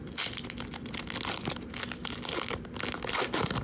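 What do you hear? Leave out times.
Foil wrapper of a trading-card pack crinkling and tearing as it is ripped open and the cards are pulled out.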